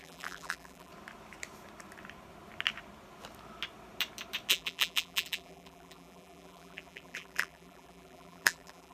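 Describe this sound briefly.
Scattered clicks, taps and small knocks of objects being handled close to the microphone.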